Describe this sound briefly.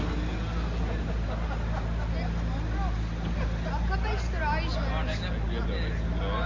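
McLaren sports car's twin-turbo V8 idling steadily, with people's voices chattering around it.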